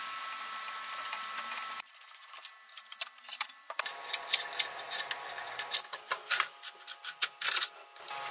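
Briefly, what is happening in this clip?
Hand tools clicking and clinking against the metal parts of an old Hitachi groove cutter as it is taken apart: a wrench working a nut, with scattered sharp metal knocks. The sound comes in several short cut-together stretches over a faint steady hum.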